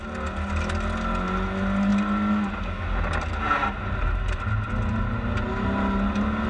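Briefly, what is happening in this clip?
Volvo 940 rally car's engine heard from inside the cabin at full effort, its pitch climbing under hard acceleration and dropping back again and again as the driver lifts and shifts.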